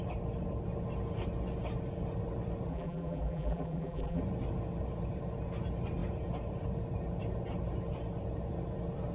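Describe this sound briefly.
Freight train of lumber-loaded centerbeam flatcars rolling past at a grade crossing, heard from inside a car: a steady, even rumble with scattered faint clicks and squeaks.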